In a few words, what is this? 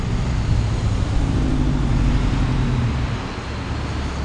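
vehicle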